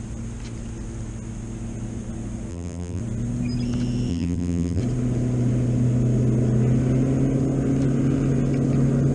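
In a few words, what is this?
engine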